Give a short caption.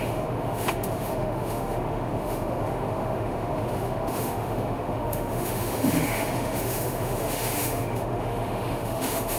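Steady low hum inside a parked car.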